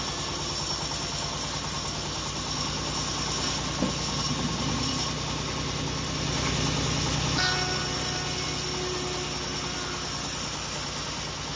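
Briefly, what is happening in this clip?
Homemade band-saw mill running steadily off its stationary engine, the blade sawing lengthwise through a mahogany log.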